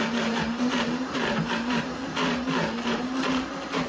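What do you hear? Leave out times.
Countertop blender starting up and running on medium speed, churning a thick mixture of cream cheese and sugar while the tamper is pushed down through the lid.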